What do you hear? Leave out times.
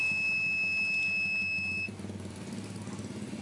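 Piezo buzzer on an Arduino rain and flood alarm sounding a steady high-pitched tone, signalling that rain has been detected.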